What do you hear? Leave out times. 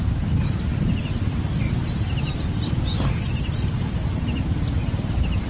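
Small birds chirping in short repeated trills over a steady low rumble.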